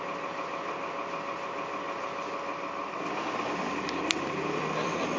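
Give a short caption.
Inside a 2002 Blue Bird CS transit bus, its Cummins ISC inline-six turbodiesel and Allison automatic drivetrain hum steadily with a constant whine.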